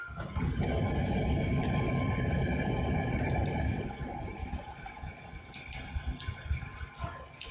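Handheld butane gas torch burning with a steady rushing roar for about five seconds while lighting kindling in a small wood stove. After that the roar drops away and a run of sharp clicks and crackles follows.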